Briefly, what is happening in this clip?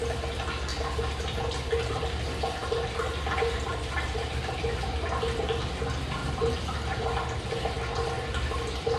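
Water spraying and dripping from the leaking gaskets of a 20x20 plate and frame beer filter under pump pressure, the gaskets not yet compressed while the pads hydrate.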